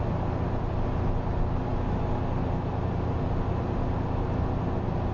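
City transit bus heard from inside the passenger cabin: a steady low rumble of the bus running.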